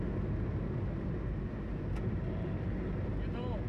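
Car cabin noise at highway speed: a loud, steady low rumble of tyres on the concrete road surface and the running car.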